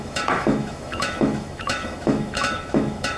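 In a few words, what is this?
kitchenware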